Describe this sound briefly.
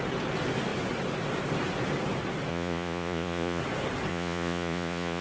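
Steady rain falling, an even hiss with no separate drops standing out.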